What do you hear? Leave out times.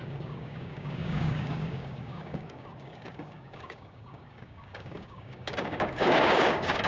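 Long-span corrugated metal roofing sheets being shifted and laid on a roof.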